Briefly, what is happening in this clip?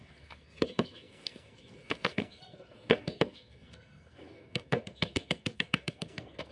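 A clear plastic jar and its red plastic screw lid being handled and closed over a snake: sharp clicks and taps throughout, with quick runs of clicks as the lid is pressed and twisted on.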